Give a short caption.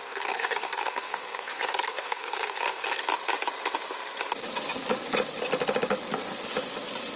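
Yakisoba noodles, vegetables and an egg sizzling on a hot griddle plate, with metal tongs and a spatula clicking and scraping against the plate as the food is tossed and turned.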